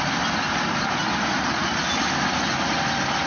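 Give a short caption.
Shantui crawler bulldozer's diesel engine running steadily under load as it pushes soil, with a low steady drone.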